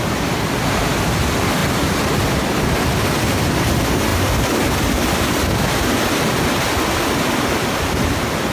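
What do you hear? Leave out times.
Ocean waves breaking and washing over rocks: a steady rush of churning surf, with wind rumbling on the microphone.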